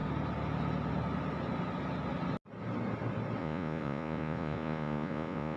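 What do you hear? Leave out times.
Container crane machinery running during cargo handling: a steady hum with a high whine over it, and a few sharp metallic knocks.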